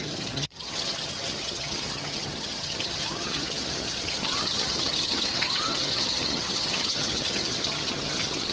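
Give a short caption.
Heavy rain pouring steadily on a lawn and paved yard, a dense even hiss.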